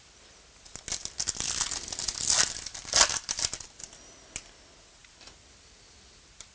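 A baseball card pack's wrapper being torn open and crinkled by hand: a burst of tearing and crinkling lasting about three seconds, loudest near its end, followed by a few faint clicks.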